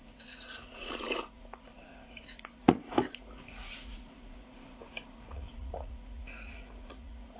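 A sip from a ceramic cup, then two sharp clinks about two and a half seconds in as the cup with its spoon is set down, followed by soft chewing. A low steady hum runs underneath.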